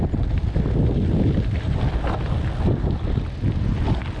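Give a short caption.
Wind buffeting the microphone on a moving bicycle: a loud low rumble that swells and eases unevenly, mixed with road and traffic noise.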